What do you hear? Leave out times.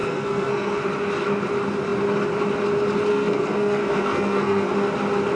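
Self-propelled forage harvester chopping maize, with a Fendt tractor pulling a silage trailer alongside: a steady machine drone with a high whine.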